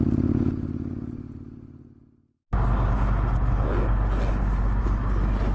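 Adventure motorcycle engine running steadily with wind noise, fading out over about two seconds to silence. Then a new steady, loud engine drone with rushing noise cuts in abruptly.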